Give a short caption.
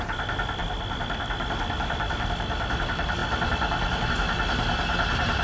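A low rumbling drone with a pulsing upper layer that swells steadily louder, a tense background-score build.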